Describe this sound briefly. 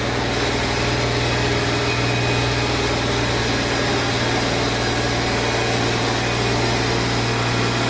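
Tractor engine running steadily while working a corn field, heard from inside the cab as a loud, even drone with a strong low hum.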